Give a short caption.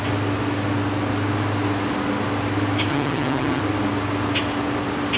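Crickets chirping in a steady, fast pulsing trill, over a constant low hum.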